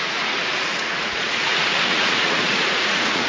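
Lake waves washing steadily on the shore: an even rushing with no single wave standing out.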